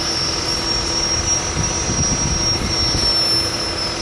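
Light modified pulling tractor's engine running at the start line without pulling, with a high steady whine over a low rumble; the whine swells and eases slightly about two seconds in.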